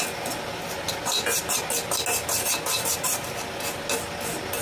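Metal spoon stirring and scraping powdered rock salt dry-roasting in a black wok, making an irregular run of gritty scrapes and light clicks against the pan.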